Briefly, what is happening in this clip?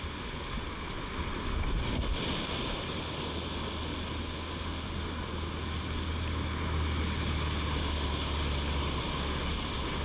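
Cheoah River whitewater rapids rushing and splashing around a kayak, close on the microphone.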